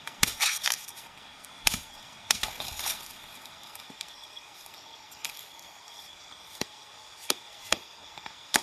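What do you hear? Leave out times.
Machete chopping and paring a fresh bamboo shoot.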